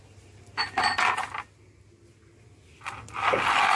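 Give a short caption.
Metal kadai (wok) clinking and scraping as it is lifted off a clay wood-fired stove and set down on a concrete floor. There are light clinks first.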